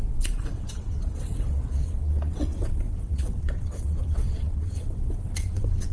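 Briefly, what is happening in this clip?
A person chewing and biting beef curry and rice close to the microphone: a steady run of short, sharp mouth clicks, with a few louder bites scattered through.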